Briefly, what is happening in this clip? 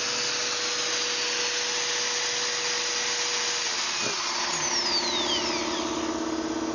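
Corded electric drill running in reverse, its bit cutting through a boat hull's fiberglass gel coat so the gel coat won't crack.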